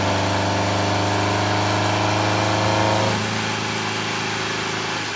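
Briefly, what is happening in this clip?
Fiat Grande Punto 1.4's four-cylinder petrol engine heard from inside the cabin while driving.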